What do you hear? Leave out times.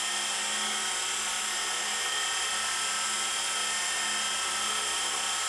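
E-flite SR120 micro RC helicopter in a Bell 412 scale fuselage flying: steady high-pitched whine of its electric motors with the whir of the main and tail rotors.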